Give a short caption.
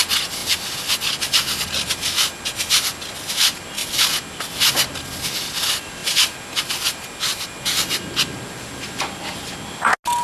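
A block of cheese being grated on a flat handheld metal grater.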